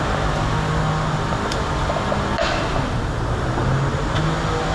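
Metal clinks and knocks as a steel square-tube fixture holding a pipe is flipped and set back into a milling-machine vise: a sharp knock just after the start and a louder one a little before the middle, with a few faint ticks. A steady low hum runs underneath.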